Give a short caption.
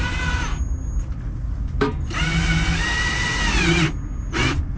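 Cordless drill-driver driving screws to fasten the upper kitchen cabinet to the wall.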